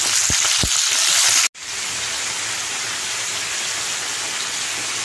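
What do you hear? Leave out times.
Chicken pieces sizzling as they fry in hot oil in a frying pan.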